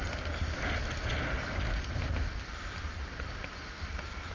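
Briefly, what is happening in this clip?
Wind noise on a body-worn camera's microphone, a steady low rumble.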